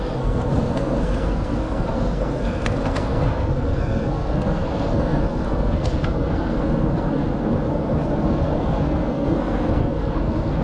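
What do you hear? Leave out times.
Steady road noise of travelling along a gravel road: tyre rumble and a constant hum.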